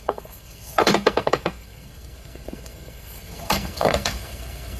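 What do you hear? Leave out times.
Hollow plastic owl decoy cracking and crunching as a car tyre rolls over and flattens it.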